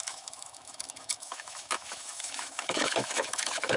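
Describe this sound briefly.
Clinks and knocks of metal parts being handled.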